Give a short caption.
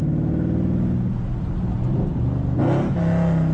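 Straight-piped, header-equipped Dodge Charger V8 on an E85 flex-fuel tune, accelerating hard. The revs climb and drop back through several upshifts, with a sharp crack at two of the shifts.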